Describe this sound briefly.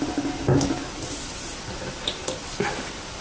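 Scattered small clicks and knocks as a small glass tincture bottle and its cap are handled and opened.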